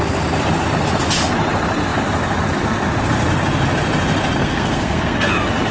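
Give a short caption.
Heavy trucks' diesel engines running at low speed as they pull in, a steady mechanical rumble throughout.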